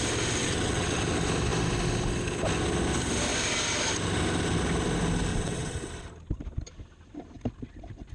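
Grizzly G0513 17-inch bandsaw cutting through a small mesquite log: a loud, steady sawing noise that dies away about six seconds in. After it come scattered knocks and clatters of the wood being handled.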